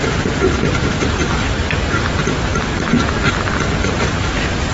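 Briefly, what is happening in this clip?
Cotton swab scrubbing old thermal paste off a graphics card's GPU chip: faint, soft scratching.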